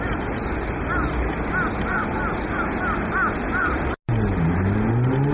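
A bird calling a run of short, arched chirps, about two a second. After a brief dropout about three and a half seconds in, a vehicle engine rises in pitch as it speeds up.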